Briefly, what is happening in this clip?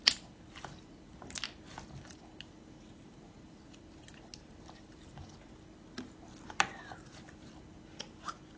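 Hands handling clear slime and small plastic tubs and lids: scattered sharp wet pops and clicks, four of them louder.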